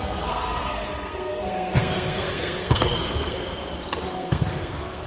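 Volleyball rally in a large gym: a few sharp smacks of the ball being hit, the loudest a little over two and a half seconds in, with a quick cluster near the end, over shoes squeaking on the court floor and players' voices echoing in the hall.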